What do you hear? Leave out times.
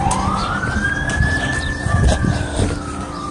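A siren wailing.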